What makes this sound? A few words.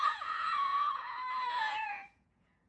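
scream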